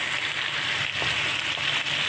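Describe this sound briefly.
Keema mince sizzling in hot oil in a wok around stuffed bell peppers as it is tipped in and stirred with a wooden spatula.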